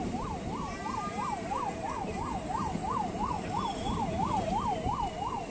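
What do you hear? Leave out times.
Indian Railways passenger coaches running through a station at speed, a steady rumble of wheels on track.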